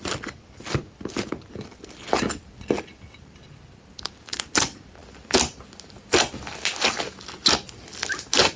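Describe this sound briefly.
Hands squeezing, folding and stretching a large mass of glossy slime, giving irregular wet clicks, pops and crackles as air pockets burst.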